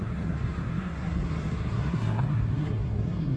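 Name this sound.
engine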